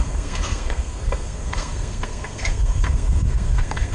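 Irregular light clicks, a few a second, over a low rumble of wind and movement on the microphone.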